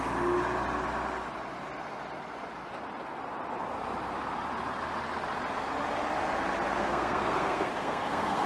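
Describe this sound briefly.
A procession of vintage London Transport RT double-deck and RF single-deck buses driving past one after another, each diesel engine swelling up and fading away as it passes.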